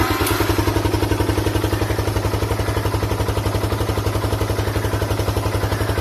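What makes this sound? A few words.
motorcycle engine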